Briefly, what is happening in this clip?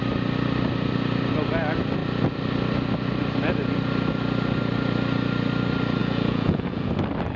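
ATV engine running steadily as the quad rides along a dirt trail.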